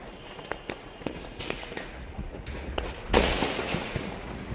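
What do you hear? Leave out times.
Many fireworks and firecrackers going off around a city neighbourhood.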